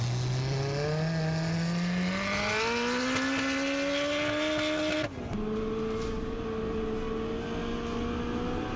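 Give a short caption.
Turbocharged Honda K20 2.0-litre four-cylinder engine of a land speed CRX at full throttle, heard from inside the car.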